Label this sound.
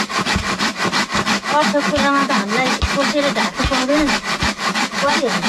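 handsaw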